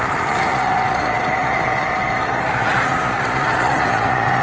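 FRC competition robot's electric drive motors and gearboxes whining steadily as it drives across a hard floor.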